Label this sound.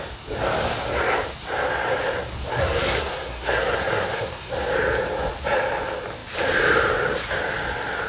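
breathing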